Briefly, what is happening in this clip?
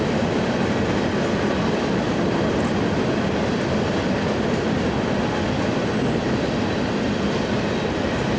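Freight cars of a Union Pacific manifest train rolling steadily across a steel railway bridge, wheels running over the rails and bridge deck.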